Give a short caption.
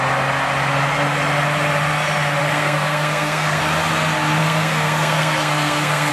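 Off-road 4x4's engine held at steady high revs, its pitch wavering only slightly.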